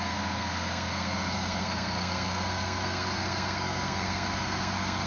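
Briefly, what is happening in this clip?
Cummins ISM 10.8-litre inline-six diesel idling steadily.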